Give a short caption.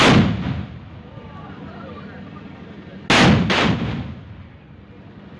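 Firecrackers exploding one after another: about fifteen loud bangs at irregular intervals, each ringing out briefly.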